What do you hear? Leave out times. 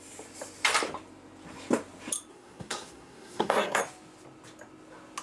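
Hand-held cutting tool scraping against a fountain pen barrel on a small lathe, shaving the screw-thread grooves that the cap screws onto. It goes in irregular runs of short rasping strokes with pauses between them.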